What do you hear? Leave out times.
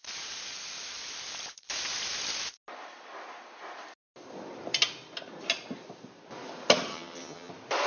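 Bosch angle grinder with a bevel wire brush scrubbing an aluminium engine head cover, an even hiss in several chopped segments with abrupt cuts.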